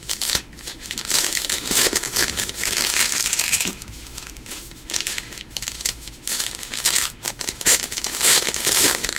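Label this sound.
card pack wrapper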